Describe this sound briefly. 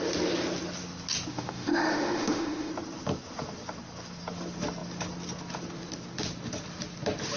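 Hands working cord through the slats of a bamboo matchstick roll-up shade: scattered light clicks and rustles of cord and bamboo sticks.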